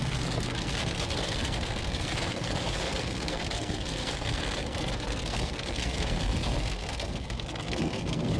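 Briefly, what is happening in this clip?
Heavy rain falling on a car's roof and windshield, heard from inside the car as a steady hiss.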